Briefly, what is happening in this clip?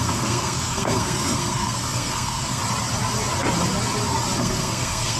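Rice-cake shop kitchen work: a steady hum and hiss with four sharp knocks at uneven intervals.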